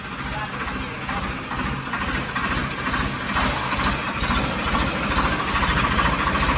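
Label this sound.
tractor engine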